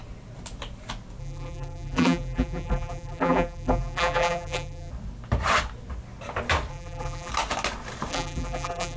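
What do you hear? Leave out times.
Hand-handling noise: small cardboard card boxes being picked up, slid and set down on a wooden table, with scattered clicks and knocks.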